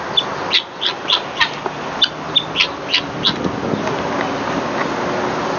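Guineafowl giving a series of short, sharp calls, about ten in the first three and a half seconds, after which the calls stop.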